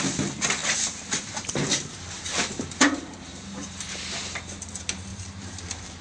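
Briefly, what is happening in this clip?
Rustling and scattered light knocks of camera handling, the lens covered, over a faint steady low hum.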